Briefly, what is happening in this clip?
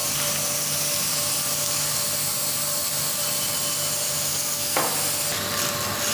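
Workshop machinery running steadily with a high hiss and a constant whine, with occasional short knocks.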